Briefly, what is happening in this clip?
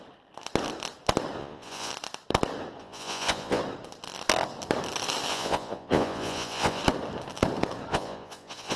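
Fireworks going off.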